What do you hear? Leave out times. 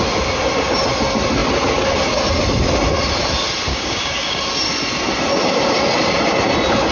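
Loaded JR Freight container flatcars rolling past at speed, their wheels clacking over rail joints in a quick uneven rhythm over a steady rumble, with a thin steady squeal from the wheels.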